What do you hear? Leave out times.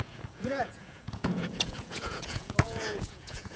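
A basketball being dribbled on a hard court: a long run of sharp, quick bounces at an uneven pace, with a few short vocal sounds between them.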